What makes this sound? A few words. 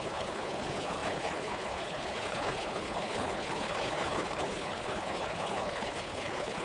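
rain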